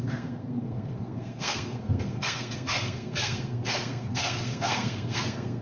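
A butcher's knife making about ten quick rasping strokes, roughly two a second, over a steady low hum.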